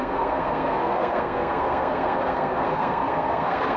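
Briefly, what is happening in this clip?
Diesel train running along the track, heard from inside the cab: steady running and rolling noise with a steady whine, and a few clicks of the wheels over the rail joints.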